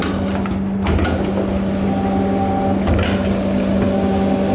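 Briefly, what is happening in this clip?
A steady machine hum under thumps and taps of laminated dough being handled on a wooden bench.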